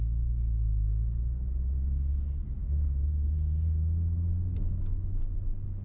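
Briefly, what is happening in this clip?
Nissan Skyline R34 GT-R's RB26 twin-turbo straight-six heard from inside the cabin while driving, running quiet and smooth with its note dipping and rising a little as the revs change.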